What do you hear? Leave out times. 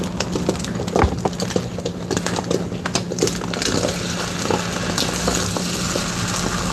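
Beaten eggs sizzling in a small nonstick frying pan, with a plastic spatula pushing and scraping them around the pan.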